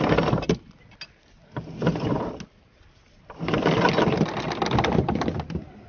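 Anchor chain running out over the yacht's bow windlass, in bursts, the longest from about three and a half to six seconds in, as the anchor is let down.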